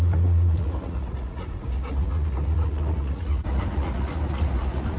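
A large dog panting inside a moving car's cabin, over the steady low rumble of the car on the road, a little louder in the first second.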